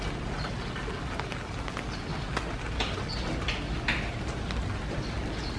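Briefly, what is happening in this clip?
Rain falling, with scattered drops ticking close by and a few short high chirps over a steady low rumble.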